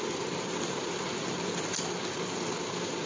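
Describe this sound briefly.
Steady low mechanical hum and hiss of background room noise.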